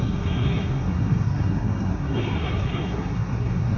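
Steady low rumble of an engine running in the background, with faint distant voices twice.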